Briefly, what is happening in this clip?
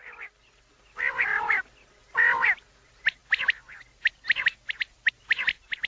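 Recorded quail calls from a lure track meant to draw quail in for netting.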